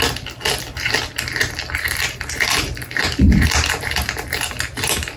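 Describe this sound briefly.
A cat chewing a raw duck foot: a steady run of small crunches and clicks as it gnaws at the foot, with three dull thumps spread through.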